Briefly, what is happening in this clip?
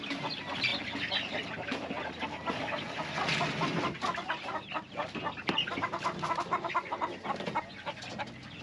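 Many chickens clucking and calling together, dense and overlapping.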